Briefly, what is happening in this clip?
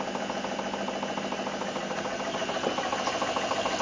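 Candy Nova CN146 front-loading washing machine in its final spin, the drum turning at about 400 rpm. The motor gives a steady whine over the drum's fast rumble.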